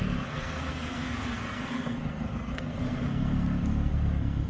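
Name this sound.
car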